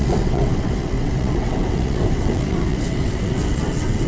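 BTS Skytrain carriage running along the elevated track, heard from inside the car: a steady low rumble with a thin, constant whine above it.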